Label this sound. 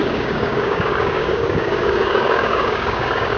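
diesel locomotive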